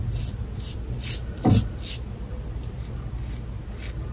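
Rockwell 6C double-edge safety razor with an Astra blade scraping through lathered beard stubble: faint short strokes, about three a second, over the first two seconds, with one brief low thump about one and a half seconds in, then little but room tone.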